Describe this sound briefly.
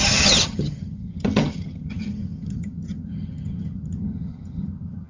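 Cordless drill-driver driving round-head screws through a handle into a thin screen-frame profile.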